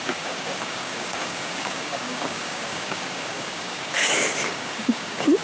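Steady outdoor hiss with a few faint clicks, then a sudden loud rushing burst a little over three and a half seconds in, followed by two short voice sounds near the end.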